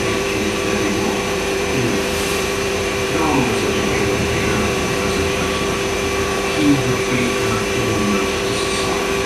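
Steady hum made of several fixed tones, unchanging throughout, over a faint background hiss.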